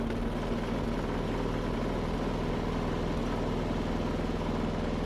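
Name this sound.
lawnmower engine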